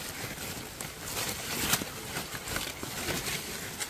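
Fingers scraping and crumbling damp soil and leaf litter to dig out small earthstar puffball mushrooms: a scatter of small crackles and ticks.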